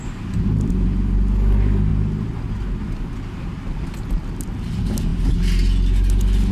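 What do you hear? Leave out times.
Toyota Celica ST205's turbocharged four-cylinder engine and freshly repaired exhaust heard from inside the cabin, rising in pitch as the car accelerates and dropping back as it eases off, several times over.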